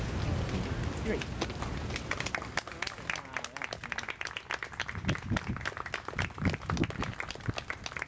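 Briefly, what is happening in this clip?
A small group applauding.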